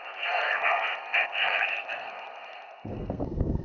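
A marine weather forecast heard through a small radio speaker: a thin, tinny voice over a fast regular ticking in the hiss. It cuts off about three seconds in, giving way to wind buffeting the microphone.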